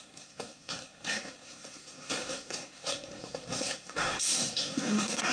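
Cardboard mailer box being handled and opened by hand: scattered light taps and rustles, then louder rustling and scraping of cardboard over the last second and a half as the flap is pulled open.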